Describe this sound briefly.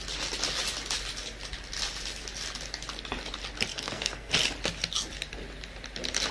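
Potato chips being bitten and chewed: irregular crisp crunches, mixed with the crinkling of a chip packet.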